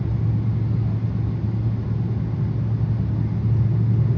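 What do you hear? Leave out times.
Steady, heavy low rumble of a vehicle under way.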